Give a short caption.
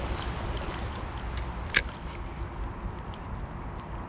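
Low rumbling noise of wind and movement on a body-worn camera's microphone, easing off gradually.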